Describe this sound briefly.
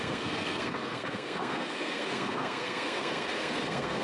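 Running noise of a passenger train heard from an open coach window: wheels rolling on the rails with clicks and rattles, and the rush of air past the moving train, steady throughout.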